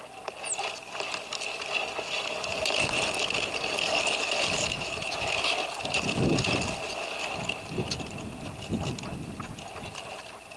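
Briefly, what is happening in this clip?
Red-legged partridge decoy (reclamo) calling.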